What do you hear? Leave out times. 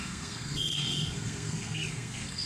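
Crows cawing, among the short chirps of smaller birds, over a low steady rumble.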